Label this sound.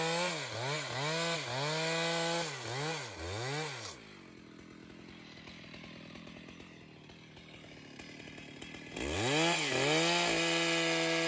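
chainsaw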